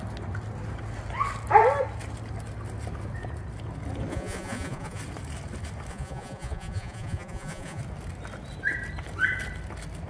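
A dog whining: a pair of short high whines, one falling in pitch, about one and a half seconds in, and two more brief whines near the end.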